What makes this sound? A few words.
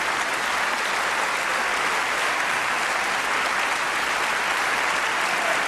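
audience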